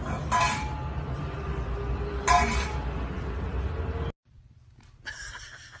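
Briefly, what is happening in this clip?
Stainless steel pet food bowl clinking as a cat paws at it on a tiled floor: three sharp metallic knocks with a brief ring. After an abrupt cut, a couple of soft rustles.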